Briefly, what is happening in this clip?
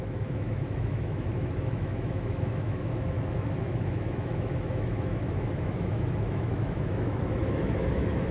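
WashWorld car-wash blower dryers running, a loud steady rush of air heard from inside the car.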